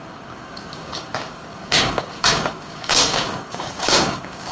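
Clear plastic wrapping on a trading-card box crinkling in several short rustling bursts as it is pulled off. The bursts start about two seconds in, and the loudest comes just after three seconds.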